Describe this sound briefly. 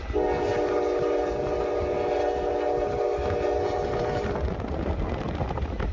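Norfolk Southern diesel locomotive's multi-tone air horn sounding the grade-crossing signal: long, long, short, long.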